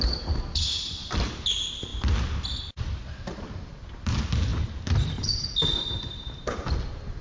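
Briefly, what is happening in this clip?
Basketballs bouncing and thudding on a hardwood gym floor, with short high squeaks of sneakers on the boards, echoing in a large sports hall.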